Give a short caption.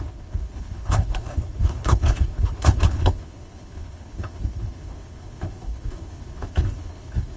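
The record changer mechanism of a 1960s Symphonic record player clicking and clacking as its metal parts are worked back and forth by hand, in groups of sharp clicks over a low handling rumble. The mechanism is freshly oiled but still a little bindy.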